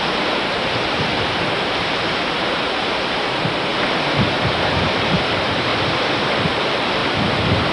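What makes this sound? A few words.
rain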